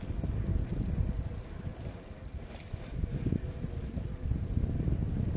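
Low, gusty rumble of wind on the microphone and road noise from riding a bicycle along an asphalt street.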